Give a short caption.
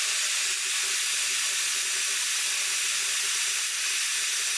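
Hand-held electric drill running at speed, spinning a sandpaper-wrapped rod inside the small end of a Yamaha Mio connecting rod to open up the bore, which seized on its piston pin when the engine ran out of oil.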